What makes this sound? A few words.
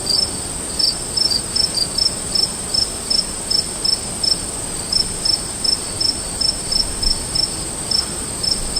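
cricket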